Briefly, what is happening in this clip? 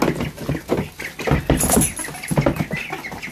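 A group of Silver Appleyard, Welsh Harlequin and Rouen ducklings peeping as they eat lettuce, with many short knocks and rustles from their feet and bills in the wood shavings.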